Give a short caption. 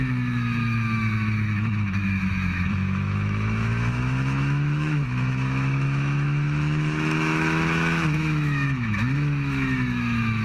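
A 190cc pit bike's single-cylinder four-stroke engine at full race pace, heard from on board: the revs climb and fall again and again, with several brief sharp dips in pitch.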